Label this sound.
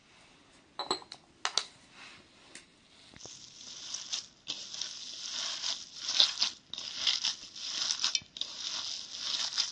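meat kneading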